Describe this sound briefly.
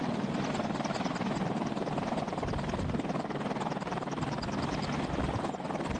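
AH-64 Apache attack helicopter running on the ground: its twin turboshaft engines and four-bladed main rotor make a steady, loud noise with a rapid, even blade chop.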